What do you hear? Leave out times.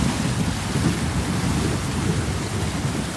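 Water churning and splashing around a Suzuki Jimny's wheels as it wades through a ford, over a steady low rumble.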